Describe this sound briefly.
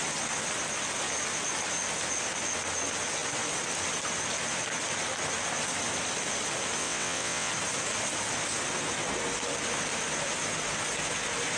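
Steady rain falling, an even hiss with no let-up, with a thin steady high-pitched tone running underneath.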